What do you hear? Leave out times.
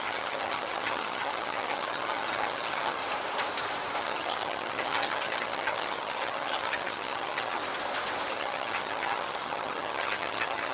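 Steady rain falling, a dense patter of drops hitting a surface.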